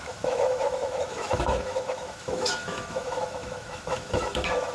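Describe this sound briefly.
A spoon or spatula stirring and scraping a pan in quick, irregular strokes, with green paste and masala frying and sizzling in clarified butter.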